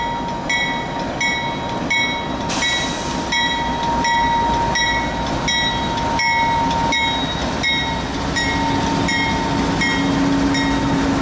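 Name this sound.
train horn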